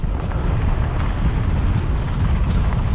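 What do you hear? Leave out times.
Wind buffeting an action camera's microphone on a fast mountain-bike descent, a steady low rumble mixed with the tyres rolling over a dirt and leaf-litter trail. A few sharp clicks and knocks from the bike cut through.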